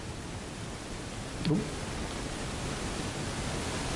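Steady hiss of room noise that grows slightly louder, with one brief voice sound about halfway through.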